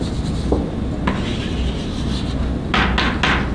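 Chalk writing on a blackboard: a few faint scratching strokes, then a quick run of several sharp chalk taps and scrapes near the end, the loudest sounds here.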